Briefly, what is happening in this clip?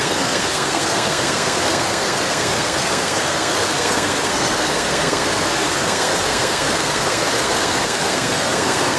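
Heavy rain falling steadily: a dense, even hiss of countless drops with no break or change.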